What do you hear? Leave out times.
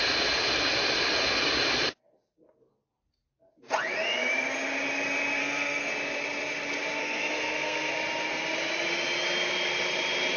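LILPARTNER 450 W electric hand mixer running, its beaters whisking in a bowl.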